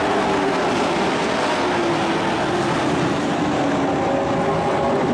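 Dirt-track race trucks running at speed around the oval, their engine pitch sliding up and down as they pass.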